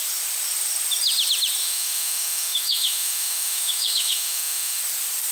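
Outdoor nature ambience: a bird repeats a short call of three or four quick falling notes about every second and a half. Under it runs a steady high insect drone and a soft hiss.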